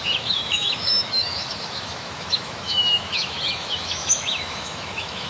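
Small birds chirping in quick, high notes, with a brief held whistle about two and a half seconds in.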